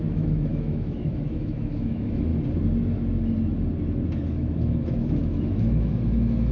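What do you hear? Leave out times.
Interior sound of a 2010 Scania K230UB bus under way: the rear-mounted five-cylinder diesel engine runs steadily, its note swelling and easing as the bus pulls away and slows, with road and body noise underneath.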